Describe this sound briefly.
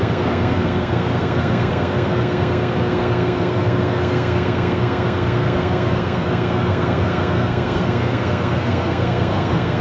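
Overhead bridge crane hoisting a space shuttle external tank.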